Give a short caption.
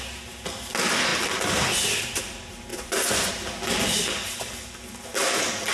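A body dropping and landing on vinyl-covered gym mats again and again.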